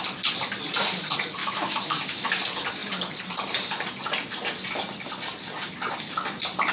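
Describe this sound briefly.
Two dogs lapping water from one bowl.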